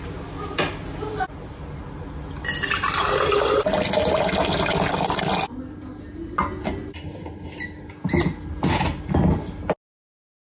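Water poured from a plastic jug into a stainless steel tumbler, a splashing, filling rush lasting about three seconds, followed by a few sharp knocks and clunks as the tumbler is handled.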